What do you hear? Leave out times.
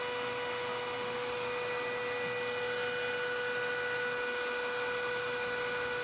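A homemade high-voltage hairpin rig drives a microwave oven's AC fan motor, giving a steady electrical hum and whine.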